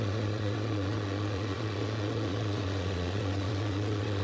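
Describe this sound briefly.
Industrial lockstitch sewing machine stitching a blouse lining in four short runs, each starting with a click. A steady low hum continues underneath between the runs.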